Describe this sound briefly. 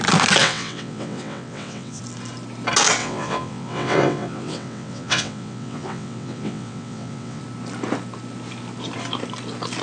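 Chewing and biting into crispy breaded fried catfish: irregular crunches of the breading and wet mouth sounds, spaced out with quieter gaps. A faint steady hum runs underneath.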